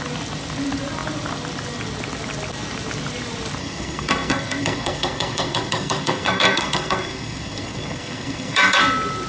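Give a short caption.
Sauce with vegetables simmering and bubbling steadily in a pan.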